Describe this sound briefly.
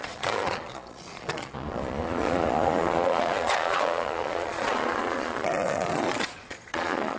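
Skateboard wheels rolling over rough pavement, broken by several sharp clacks of the board hitting the ground.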